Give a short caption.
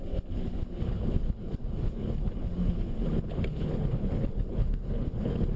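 2007 Honda Civic Si's 2.0-litre four-cylinder engine, heard from inside the cabin, pulling hard under track driving: its pitch climbs and drops back several times as it accelerates and the gears change, over steady road and tyre rumble.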